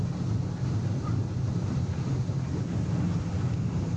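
Passenger speedboat's engines running steadily at cruising speed, a loud, even low drone with a hiss of wind and water over it.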